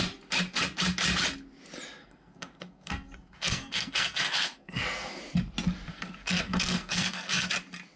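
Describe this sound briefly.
Socket ratchet on an extension clicking in several quick runs with short pauses, as the engine's mounting bolts are cracked loose.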